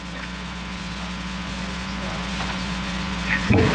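Steady electrical mains hum from the microphone and sound system in a quiet pause, with a couple of faint knocks near the end.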